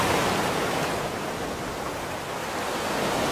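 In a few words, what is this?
water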